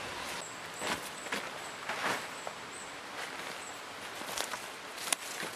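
Rustling and handling noises of a nylon dome tent being pitched, with short knocks and scuffs on dry leaf litter, over a steady background hiss. A faint high chirp repeats a few times a second for about three seconds, from about half a second in.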